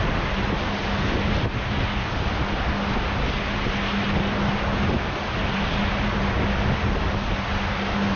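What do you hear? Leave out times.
Wind buffeting the microphone and water rushing past the hulls of a Dragonfly 25 Sport trimaran sailing at speed, over a steady low hum that swells and fades.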